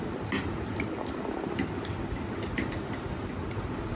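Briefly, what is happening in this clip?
Metal forks clinking and scraping against plates of noodles.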